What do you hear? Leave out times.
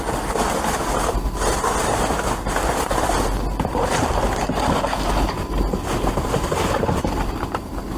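Plastic trash bags and cardboard boxes rustling, crinkling and scraping as they are pushed and shifted by hand, with many small sharp crackles, over a steady low rumble.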